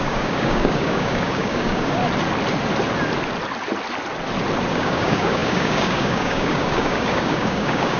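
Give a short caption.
Steady rush of a fast-flowing river's current.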